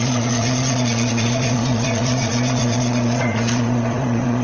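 Wire whisk beating coconut milk and soup seasoning in a wok: a fast, rhythmic scraping of the whisk against the pan that fades after about three and a half seconds. A steady low hum runs underneath.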